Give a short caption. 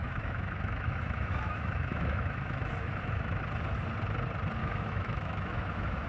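Zetor Super 50 tractor's four-cylinder diesel engine running steadily at idle speed.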